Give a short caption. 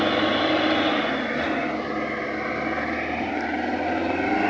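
4x4 engines revving hard while the vehicles spin and slide through mud.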